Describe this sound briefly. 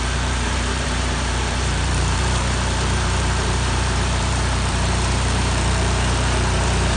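Stick welding on steel oil field pipe: the arc crackling and hissing steadily, over a steady low machine hum.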